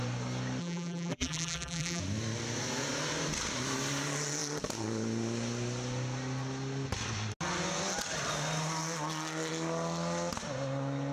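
Rally car engine at full throttle, pulling up through the gears: the pitch climbs over a couple of seconds and drops at each upshift, loud throughout.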